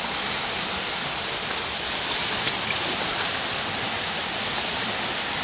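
Mountain river rushing over rocks in shallow rapids: a steady, even rush of water, with a few faint clicks.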